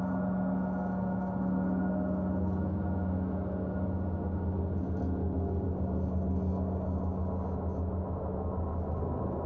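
Gong bath: large gongs played continuously, a dense, steady wash of overlapping ringing tones. A deep low hum swells from about two and a half seconds in.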